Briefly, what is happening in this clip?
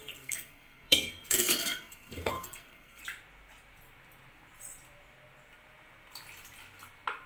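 A steel spoon clinking and scraping against a metal kadai a few times.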